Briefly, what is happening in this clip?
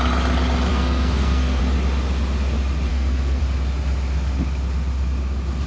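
GBRf Class 73 electro-diesel locomotives running on their diesel engines as they approach and pass close by, a deep steady engine note growing louder.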